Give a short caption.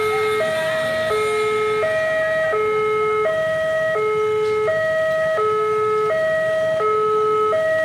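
Railway level-crossing warning alarm sounding a steady high-low two-tone chime over and over while the barrier is down.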